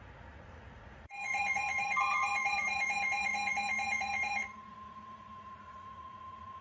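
Weather alert radio sounding an alarm: loud, rapid beeping for about three seconds over a steady tone just above 1 kHz. The steady tone carries on alone, quieter, for a couple more seconds and then cuts off. This is the warning-alarm tone that announces a new weather warning.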